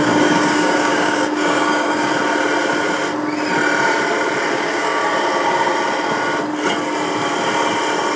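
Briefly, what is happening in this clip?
A gouge cutting a spinning blank of wood and blue epoxy resin on a wood lathe: a steady scraping hiss over the lathe motor's constant hum.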